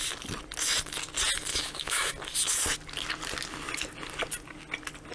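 A person biting into and chewing a Burger King Whopper, with crisp crunches for the first three seconds, then quieter chewing.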